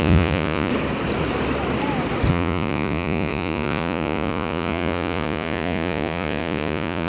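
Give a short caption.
Shallow river water splashing and swishing around legs wading slowly through it, over the steady rush of the flowing stream.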